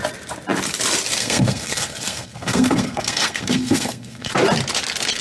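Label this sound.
shrink wrap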